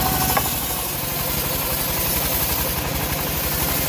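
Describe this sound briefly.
Engine of a homemade bandsaw sawmill running steadily.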